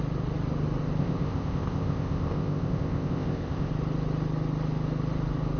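Royal Enfield Bullet motorcycle engine running steadily at highway cruising speed, a constant low engine note over a rush of road and wind noise.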